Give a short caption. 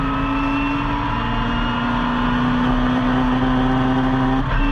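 Classic Mini race car's tuned A-series engine, heard from inside the cabin under hard acceleration.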